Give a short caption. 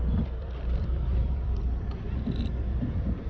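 Boat engine running steadily, with a baitcasting reel being cranked in scattered faint clicks as a hooked fish is reeled in.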